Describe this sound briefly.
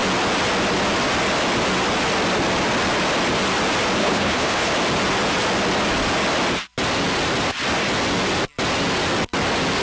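Harsh noise from a live turntable-and-mixer noise set: a loud, dense wall of static-like noise.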